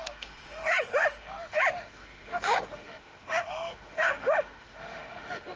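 A dog barking in a run of about seven short, sharp barks, some in quick pairs.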